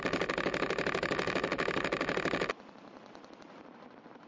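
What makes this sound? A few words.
helicopter cannon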